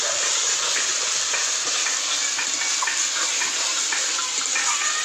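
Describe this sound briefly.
Spice pastes (onion, ginger, green chilli, garlic) sizzling and frying in hot oil in a metal kadai, with a flat metal spatula stirring and scraping against the pan again and again.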